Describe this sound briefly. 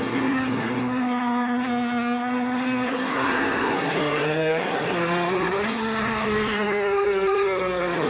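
Mini bike engine running hard, its pitch climbing and falling again and again as the throttle is opened and rolled off, with a few abrupt drops and jumps in pitch.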